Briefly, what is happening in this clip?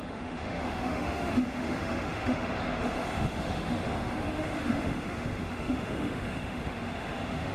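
Passenger train hauled by a Siemens ER20 (class 223) diesel-electric locomotive rolling past: the locomotive's diesel engine runs steadily as it draws near.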